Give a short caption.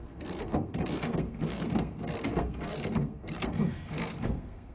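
Ratchet wrench clicking in several bursts with short pauses between, as bolts with washers are tightened down onto the solar rack rails.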